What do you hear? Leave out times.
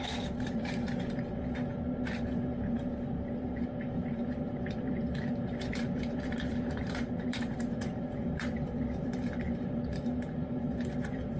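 Table knife clinking and scraping against a metal cat food can and the cat's dish.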